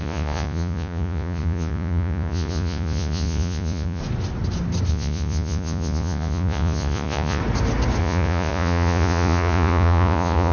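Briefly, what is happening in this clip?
Small bristle brush working oil paint into a canvas: a quick run of light, scratchy dabs and drags.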